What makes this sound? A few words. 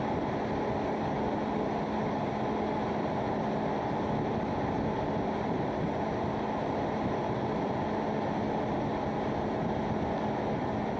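wind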